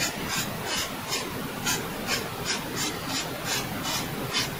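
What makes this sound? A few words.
pencil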